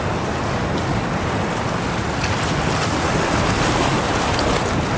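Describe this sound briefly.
Sea waves washing in against the shore in a continuous rushing surf, the sound swelling and easing gently as each wave comes in and drains away.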